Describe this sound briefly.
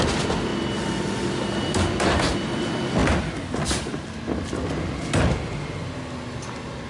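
New Way rear-loader garbage truck running at idle with a steady hum, over repeated knocks and clatter of plastic wheeled trash carts being rolled up and banged at the rear hopper as they are emptied.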